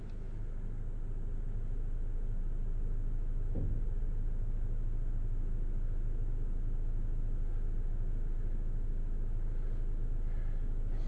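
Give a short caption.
Toyota FJ Cruiser's 4.0-litre V6 engine running, heard from inside the cabin.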